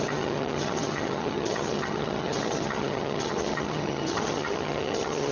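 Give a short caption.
Reel-fed die-cutting machine running, its die press stamping through a web of printed paper fed off a roll.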